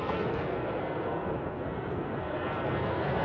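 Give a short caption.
Eurofighter Typhoon and Spitfire flying past together.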